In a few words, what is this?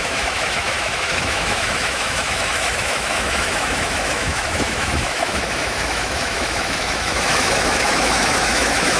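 water flow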